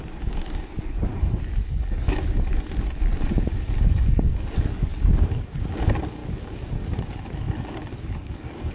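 Mountain bike riding fast down a dirt trail: wind buffeting the microphone, tyres rumbling over the damp, tacky dirt, and the bike rattling and knocking over bumps. It is loudest from about two and a half to five seconds in.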